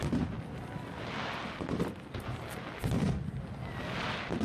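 Aerial firework shells bursting in a large display: booms about every second and a half, the loudest about three seconds in, with a hiss between them.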